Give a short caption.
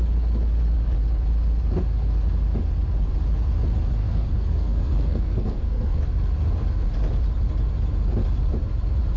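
Car driving on the road: a loud, steady low rumble of engine and road noise, with a few short knocks and bumps.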